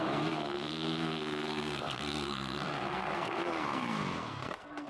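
Dirt bike engine revving hard on a steep hill climb, its pitch climbing and dipping with the throttle. Near the end the revs fall away in a long slide and a sharp knock follows as the bike loops over backwards.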